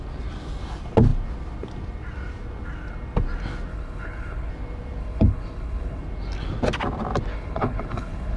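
Plastic retaining clips of a Seat Leon Mk3 rear door trim panel popping loose as it is pried off with plastic trim tools: three sharp pops about two seconds apart, the first the loudest, then a quick run of smaller cracks and creaks near the end as the panel edge flexes free.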